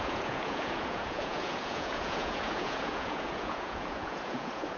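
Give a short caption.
Shallow river rapids rushing and splashing around an open canoe as it runs through a rocky riffle, with gusts of wind buffeting the microphone.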